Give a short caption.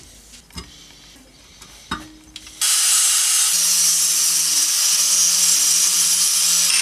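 A few light clicks of metal handling.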